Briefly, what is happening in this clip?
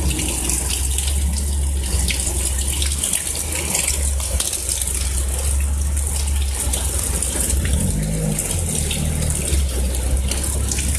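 Heavy rain falling steadily during a storm, with water pouring and splashing and many close drops ticking, over a steady low rumble.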